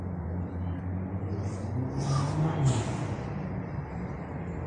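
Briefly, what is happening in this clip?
Street traffic.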